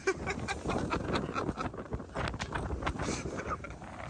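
People laughing and calling out in short bursts, over wind buffeting the microphone.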